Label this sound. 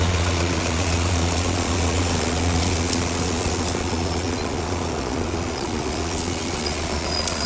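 diesel locomotive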